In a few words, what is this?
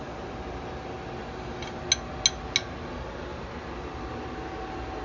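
glass rods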